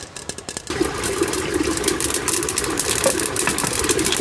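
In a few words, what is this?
frying oil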